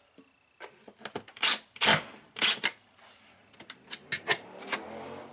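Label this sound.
cordless drill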